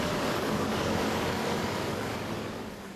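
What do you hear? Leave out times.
Street traffic: motor scooters and cars passing close by, making a steady rush of noise.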